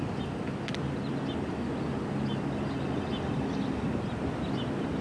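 A vehicle engine running with a low, steady hum, with faint bird chirps and a single brief click about a second in.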